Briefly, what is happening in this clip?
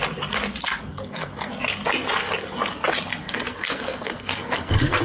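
Close-miked eating sounds: wet chewing, smacking and sucking, with many small clicks as meat is bitten and pulled off a boiled pork backbone.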